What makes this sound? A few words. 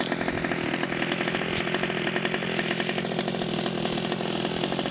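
RC car engine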